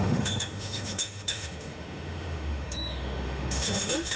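Wire balloon whisk clinking against the sides of a stainless steel saucepan as it stirs butter melting into water: two spells of quick metallic clinks with a short ring, about half a second in and again near the end.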